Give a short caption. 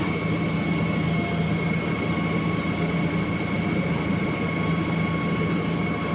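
Truck-mounted concrete pump's engine and hydraulics running as the boom is raised and unfolded.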